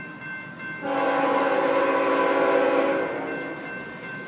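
Air horn of a BNSF freight locomotive (GE C44-9W) sounding a long chord blast that starts about a second in, holds for about two seconds, then fades. A fainter chord of the horn is heard before the blast.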